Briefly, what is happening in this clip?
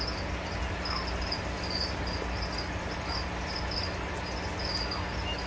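A steady low hum.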